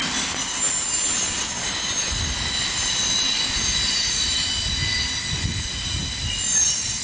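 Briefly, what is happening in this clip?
Steam-hauled passenger train rolling out, its coaches' wheels running over the track with a high-pitched squeal from the wheels.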